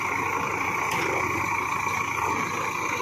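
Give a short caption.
Diesel engines of a JCB 3DX backhoe loader and a Mahindra tractor running under load while the backhoe's bucket pushes the stuck, loaded trolley through mud.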